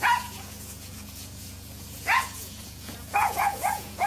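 A dog barking: one bark near the start, another a little after two seconds, then four quick barks in a row near the end.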